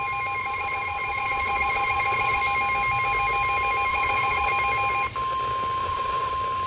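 NOAA Weather Radio warning alarm tone: a steady 1050 Hz beep heard through a weather alert radio's speaker, signalling that a warning broadcast is about to follow. Over it, the radio's own alert sounds as a rapidly alternating two-tone beeping, which stops about five seconds in and leaves the steady tone alone.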